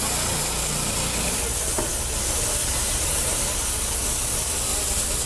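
Portable band sawmill running: a steady engine drone under a loud, even hiss from the band blade cutting through the log.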